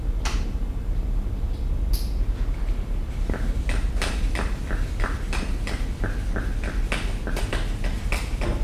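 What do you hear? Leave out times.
Shock pump being worked by hand to inflate the air spring of a suspension fork.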